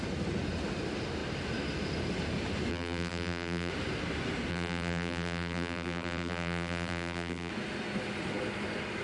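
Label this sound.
train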